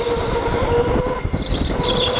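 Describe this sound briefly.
Electric indoor go-kart (OTL Storm) at racing speed: a motor whine rising and falling in pitch with speed, over a loud rush of wind and track noise, with short high squeals several times as it takes the corners.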